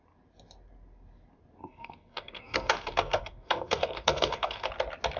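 Typing on a computer keyboard: a few faint clicks, then a quick, steady run of keystrokes from about two seconds in.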